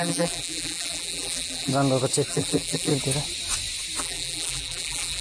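Steady high-pitched drone of insects in woodland. A person's voice comes in briefly at the start and again about two seconds in. Light footsteps click on dry leaf litter in the second half.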